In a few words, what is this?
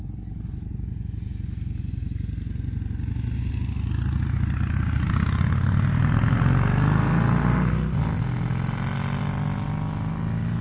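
motorcycle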